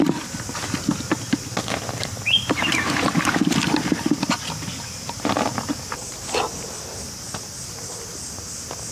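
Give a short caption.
Moist cucumber pieces picked from a pot and dropped by hand onto a woven mat.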